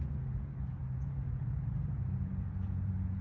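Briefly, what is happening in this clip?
A steady low engine hum, like a motor vehicle idling.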